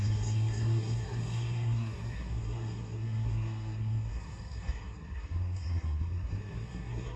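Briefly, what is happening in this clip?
Steady low rumble of a freight train rolling slowly past.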